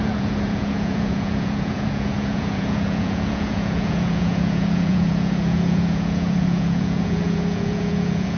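Steady wash of ocean surf with a low, steady hum running through it; a second, higher tone joins about seven seconds in.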